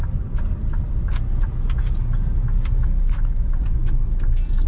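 Cabin sound of a 2019 Hyundai Creta diesel on the move: a steady low engine and road rumble. Many short sharp ticks come through it, a few every second.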